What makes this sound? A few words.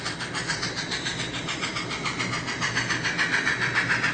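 model train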